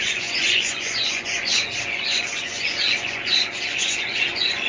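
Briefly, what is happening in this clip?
A flock of budgerigars chattering, a dense, unbroken mix of high chirps, warbles and squawks.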